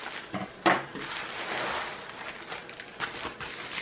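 A plastic bubble mailer being pulled off a rolled package, its plastic rustling and crinkling, with a few sharp knocks and taps of handling on a wooden table; the loudest knock comes about a second in.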